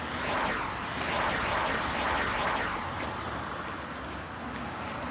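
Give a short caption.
Road traffic: cars running and driving past.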